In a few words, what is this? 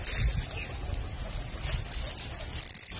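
rustling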